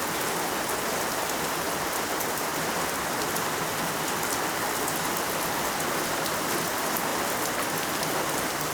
Exit from the house: heavy rain in the courtyard. sounds of water on the stones, gutter, shelter. Then enter in the house again.
Pavia, Italy, 27 October, 21:05